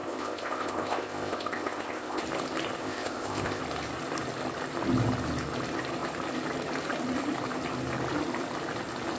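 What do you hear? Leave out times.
Chicken curry simmering in a pot, a steady bubbling.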